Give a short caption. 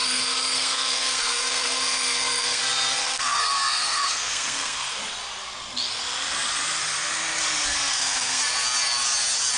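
Electric angle grinder running continuously against metal with a steady whine.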